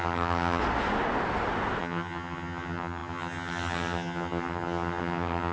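Steady low rumble of vehicle engines.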